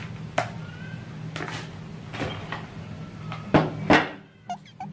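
Crinkling foil snack bag shaken out over a plate, with crisp snack pieces spilling, then two loud knocks about four seconds in as the plate and bag are set down on a wooden table. A few small clicks follow.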